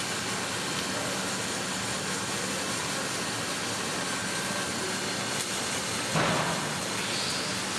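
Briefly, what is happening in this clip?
Arc of an automatic pipe-welding system, running a flux-cored filling and cap pass: a steady, loud hiss.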